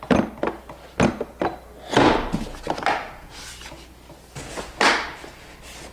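Apollo tool kit's hinged plastic case panel being folded shut and pressed and locked into place: about half a dozen separate sharp plastic knocks and clicks, the loudest about two seconds in.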